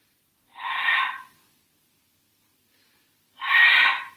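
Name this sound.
breathing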